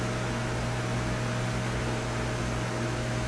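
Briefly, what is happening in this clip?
Steady low hum with an even hiss over it and a faint thin tone above the hum, unchanging throughout.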